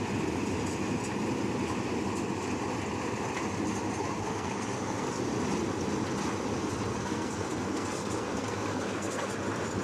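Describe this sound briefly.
Manku maize thresher running steadily while threshing maize, driven by the tractor beside it: a loud, continuous mechanical noise with no pause.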